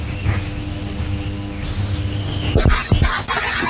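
A quiet pause: faint room tone on the call line, with a short cluster of three or four soft clicks a little under three seconds in.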